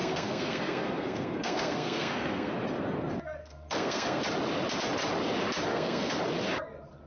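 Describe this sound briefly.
Several Marine rifles firing rapidly and overlapping on a concrete-walled range, echoing.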